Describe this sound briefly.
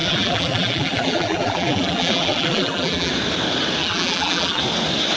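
Jet engines of a Boeing 737 airliner on its landing roll along the runway: a steady, even rush of engine noise with a hiss on top.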